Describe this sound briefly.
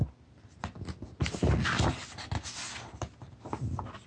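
Pages of a hardcover picture book being turned by hand: a small click.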